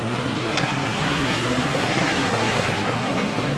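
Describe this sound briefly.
Sailboat underway on open water: the rush and splash of water along the hull and wake, with wind on the microphone and a steady low hum underneath.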